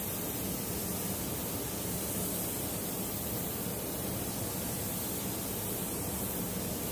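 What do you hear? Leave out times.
Air spray gun (Weta, 1.3 nozzle at 1.8 bar) hissing steadily as it atomizes matte clear coat.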